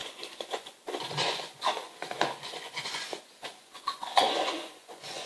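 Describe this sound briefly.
Someone eating a snack: irregular small crackles, clicks and rustles, with no steady tone.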